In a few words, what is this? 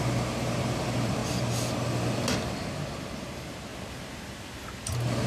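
steam iron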